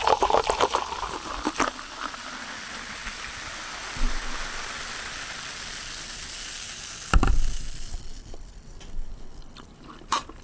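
A red fizzy drink is poured into a glass, the gurgling pour ending about one and a half seconds in; the bubbles then fizz with a steady hiss. A loud knock comes about six and a half seconds in, and the fizzing is much fainter after it.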